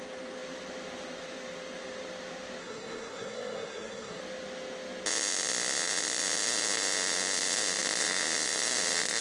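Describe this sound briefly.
A steady machine hum.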